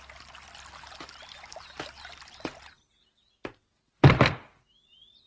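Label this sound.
thump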